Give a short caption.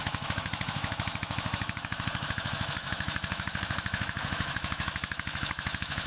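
A 12 HP single-cylinder diesel engine on a two-wheel power tiller, running steadily under load with a rapid, even chugging beat as it tills a flooded paddy field.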